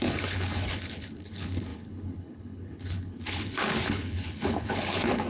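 Plastic wrapping crinkling and rustling as a wrapped blender is handled in its cardboard packaging, in irregular bursts that get louder in the second half.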